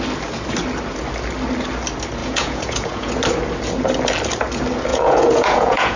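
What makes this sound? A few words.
parrot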